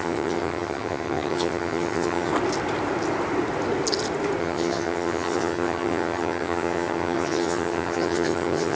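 Hand-eating sounds picked up close on a clip-on microphone: fingers mixing rice on a steel plate and chewing, heard as scattered small clicks and squishes. Under them runs a steady mechanical hum.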